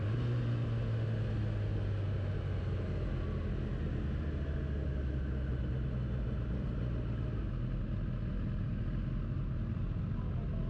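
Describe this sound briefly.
Sport motorcycle's engine running at low revs as the bike rolls slowly in a low gear.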